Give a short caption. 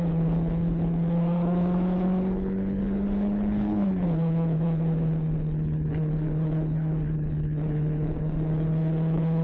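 Rally car engine heard loud from inside the cabin, pulling hard at high revs on a stage.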